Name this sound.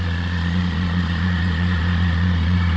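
bulldozer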